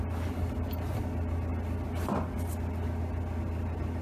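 A single sharp metal knock about two seconds in as a valve-seat grinder pilot is set into an engine cylinder head's valve guide, over a steady low hum.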